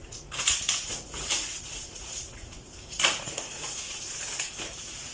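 Plastic bubble wrap crinkling and rustling as it is cut and pulled open with a small blade, irregular, with a sharper crinkle about three seconds in.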